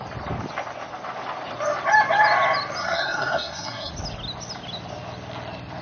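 A rooster crowing once, about one and a half seconds in, ending on a long held note, over a low steady hum, with short high chirps alongside.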